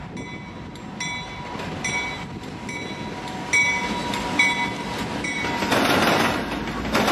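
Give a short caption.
Intermodal freight train of highway trailers on flatcars passing close by.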